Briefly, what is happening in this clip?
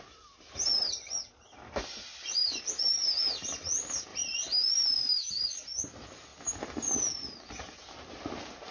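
Inflatable vinyl bunny toys squeaking as they are squeezed and rubbed while being deflated: clusters of high-pitched squeaks that slide up and down.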